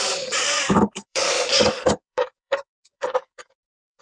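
Ryobi cordless drill/driver running twice in short bursts of about a second each, driving screws, with a steady high motor whine; then a few light clicks and taps of parts being handled.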